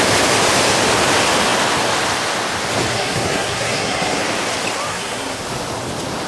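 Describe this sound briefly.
Small waves breaking and washing up a pebbly sand beach.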